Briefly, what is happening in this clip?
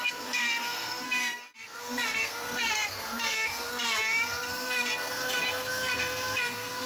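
Electric hand planer running with a steady motor whine.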